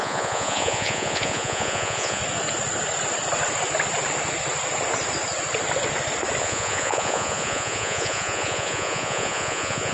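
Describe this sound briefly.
Continuous rush of flowing stream water under a steady high-pitched insect drone, with a few light clicks.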